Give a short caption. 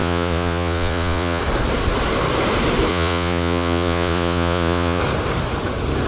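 Mediterranean Sea waves washing onto the shore in a steady wash, with wind blowing across the microphone.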